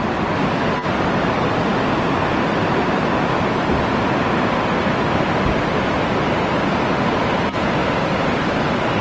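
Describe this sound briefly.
Steady rush of falling water from several waterfalls cascading down the cliffs, an even continuous roar.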